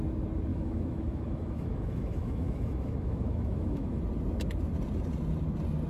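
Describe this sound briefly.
Car driving, heard from inside: a steady engine hum over low road and tyre rumble.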